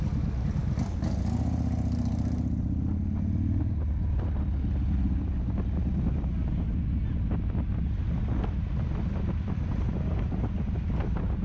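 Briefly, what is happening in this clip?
Harley-Davidson FXRP's 1340cc Evolution V-twin engine running steadily as the motorcycle rolls through slow city traffic.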